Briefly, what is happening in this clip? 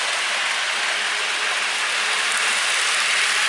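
HO-scale model train running on the track.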